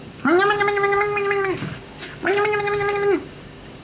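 A small dog howling: two long, steady howls, the first about a second and a half, the second shorter, each rising in at the start and dropping off at the end.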